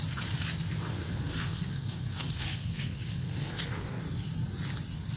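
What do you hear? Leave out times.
Steady, high-pitched chorus of insects chirring without a break, with scattered soft clicks and rustles and a low steady hum underneath.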